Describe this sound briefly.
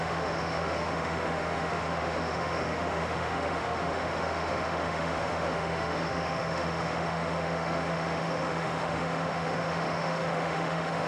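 Wirtgen W250 cold milling machine at work: its large diesel engine runs with a steady low hum under the broad, continuous grinding of the cutting drum milling off old asphalt, with short high-pitched squeals coming and going.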